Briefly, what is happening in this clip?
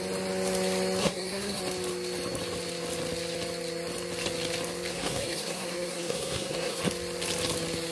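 Vacuum cleaner running with a steady motor hum while its hose tool sucks up a pile of small debris from a shag carpet, the bits crunching and clicking as they go up the hose.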